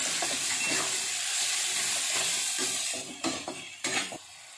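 Sliced carrots and capsicum sizzling in hot oil in a kadhai while a metal spatula stirs and scrapes them against the pan. The sizzle drops away about three seconds in, leaving a few separate spatula scrapes.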